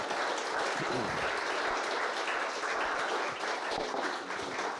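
Audience applauding, a dense patter of many hands that eases off slightly near the end.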